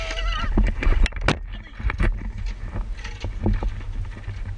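A man's held, exhilarated whoop that wavers and breaks off about half a second in, then wind rumbling on the microphone as he rides the rope-swing zip line, with a scatter of sharp knocks and clacks, the loudest two about one and a half seconds in.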